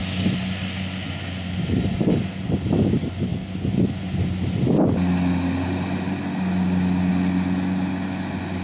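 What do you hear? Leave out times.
Kubota DC70 Plus rice combine harvester's diesel engine running steadily as it cuts rice.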